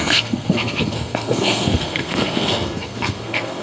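A Chihuahua playing with a plush toy, pawing and mouthing it: soft rustling and scattered short clicks. The sharpest come right at the start and a little over two seconds in.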